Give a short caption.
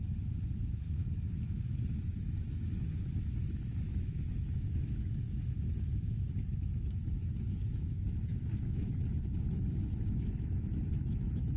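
A John Deere tractor's six-cylinder diesel engine pulling under load, with a New Holland 195 manure spreader's beaters running and throwing manure behind it.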